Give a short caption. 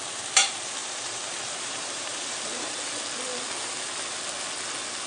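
Stewed cabbage sizzling steadily in a pot on the stove.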